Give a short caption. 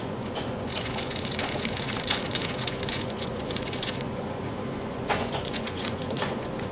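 Small Phillips screwdriver turning a tiny screw out of a micro RC helicopter's plastic tail-boom clamp, with fingers handling the boom.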